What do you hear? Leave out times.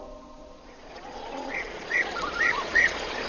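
Birds chirping over the steady rush of running water.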